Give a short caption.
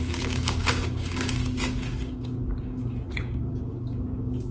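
Close-up chewing of a burrito.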